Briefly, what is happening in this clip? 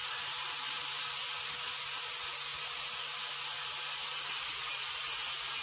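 Handheld electric angle grinder with an abrasive disc grinding the face of a steel plate, running steadily with a constant motor whine under the rasping hiss of the disc on the metal.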